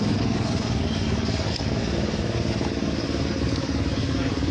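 An engine running steadily, a continuous low rumble.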